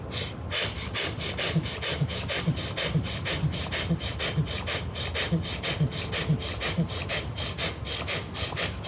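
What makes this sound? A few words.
breathing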